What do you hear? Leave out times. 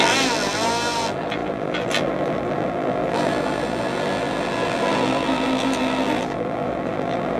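Steady hum of a seine fishing boat's engine and deck machinery running.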